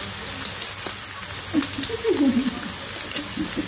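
Pork pieces frying in oil in a steel wok: a steady sizzle with scattered small pops. A brief, faint voice-like sound comes about two seconds in.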